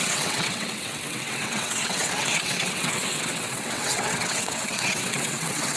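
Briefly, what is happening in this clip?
HO-scale slot cars lapping a plastic oval track at about half throttle: a steady high whir from their small electric motors and a rattle of the cars along the track, rising and falling slightly as they pass.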